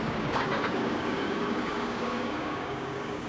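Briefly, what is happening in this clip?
Boeing 777-300ER's GE90 turbofan engines running as the airliner taxis.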